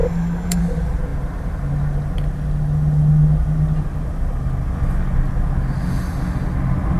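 Steady low vehicle rumble and hum heard from inside a pickup truck's cab, with one sharp click just under a second in.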